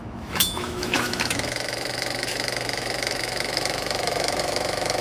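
Two sharp clicks, then a film projector running with a fast, even mechanical clatter that starts about one and a half seconds in and stops abruptly at the end.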